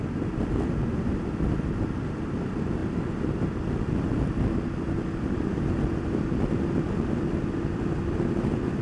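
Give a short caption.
BMW F850GS motorcycle's parallel-twin engine running steadily on the open road, pulling gently as road speed builds through the high forties to about sixty, with wind rushing over the microphone.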